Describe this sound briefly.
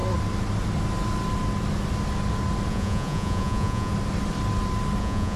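Twin Volvo Penta D4 diesel engines running steadily under way, heard from the helm with a steady high tone over the engine drone.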